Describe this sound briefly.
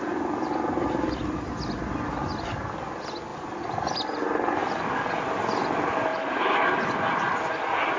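Eurocopter EC120 Colibri helicopter in flight, its rotor and turbine sound growing louder as it approaches.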